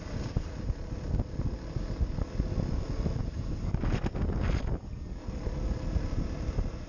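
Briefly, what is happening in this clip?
Riding noise from a KTM Duke motorcycle: a steady rumble of wind buffeting the microphone over the engine and tyres on a wet road.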